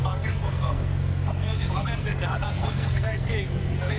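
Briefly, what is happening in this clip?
A river passenger boat's engine running steadily with a loud low drone.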